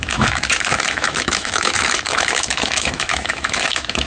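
Plastic anti-static bag crinkling and rustling continuously as it is handled and lifted out of its box, with a quick run of small crackles.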